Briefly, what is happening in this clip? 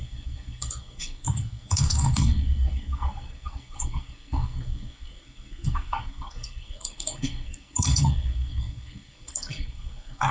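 Computer keyboard typing: irregular runs of keystroke clicks broken by short pauses.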